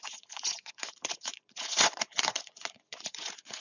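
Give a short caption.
Foil trading-card pack wrapper being torn open and crinkled, in irregular bursts with short silent gaps between them.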